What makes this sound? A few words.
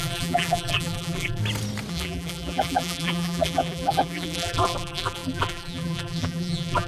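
chicken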